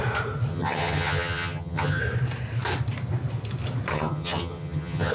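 Handling noises of small metal parts and hand tools at a motorcycle engine's side cover: light scraping and rustling with a few sharp metallic clicks, the loudest about three seconds in, over a faint steady hum.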